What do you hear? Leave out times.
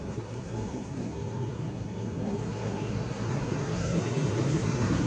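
Steady rumble of a motor vehicle running.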